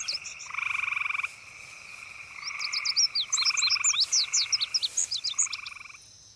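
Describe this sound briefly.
Birdsong and wild animal calls by a lake.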